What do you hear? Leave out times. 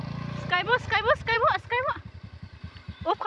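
Motor scooter engine running at low revs.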